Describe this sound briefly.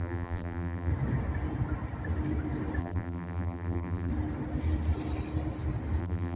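Steady road and engine rumble of a car driving at highway speed, heard from inside the cabin, with a faint steady hum.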